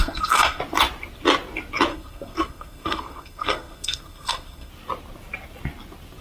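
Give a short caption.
A person chewing food close to the microphone: irregular crunches and wet mouth clicks.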